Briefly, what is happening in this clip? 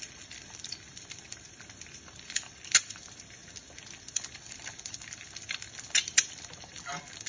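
Quail eggs frying in hot oil in a small nonstick pan.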